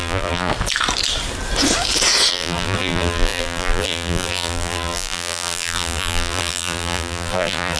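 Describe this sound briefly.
Close-miked biting and chewing of a layered snack, a crisp toasted crust over sticky black rice and melted cheese: repeated crackly crunches, with a few louder bites.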